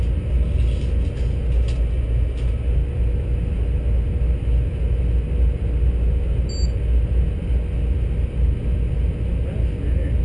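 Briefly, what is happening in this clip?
Steady low mechanical rumble of running machinery with a faint constant hum, and a few faint knocks.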